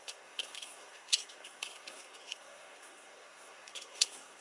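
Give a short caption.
Fillet knife cutting a trout fillet away from the backbone: faint scraping and slicing.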